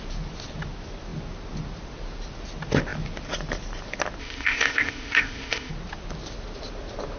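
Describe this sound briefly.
Hand-painted wooden nesting doll halves being twisted apart, fitted together and set down: scattered sharp wooden clicks and knocks.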